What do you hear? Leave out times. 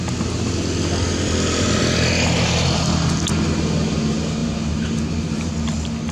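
A motor vehicle engine running steadily as a low hum.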